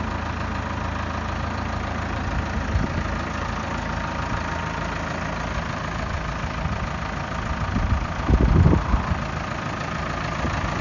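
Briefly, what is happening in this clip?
Claas Axos 340 tractor's four-cylinder diesel engine idling steadily.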